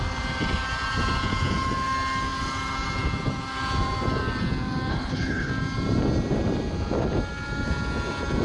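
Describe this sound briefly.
Raptor 50 Titan nitro RC helicopter's glow engine and rotor blades whining steadily in flight, the pitch shifting slightly.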